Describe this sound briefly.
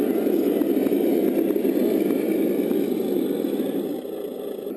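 Simulated Unimog diesel engine sound from the RC truck's EssOne sound module, played through its small onboard speaker as the model crawls.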